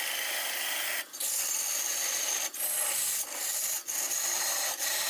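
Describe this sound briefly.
A hand-held turning tool cutting into a large block of red wood spinning on a lathe: a continuous scraping cut, broken by many short pauses where the cut stops, with faint high tones drifting in pitch.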